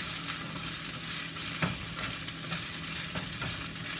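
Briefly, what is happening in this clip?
Food sizzling in a frying pan on the stove, a steady hiss broken by scattered clicks and scrapes of a utensil stirring in the pan.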